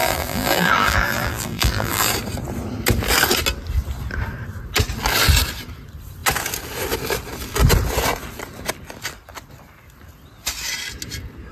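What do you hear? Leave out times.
Steel spade digging into grassy soil: the blade scrapes and cuts into the earth.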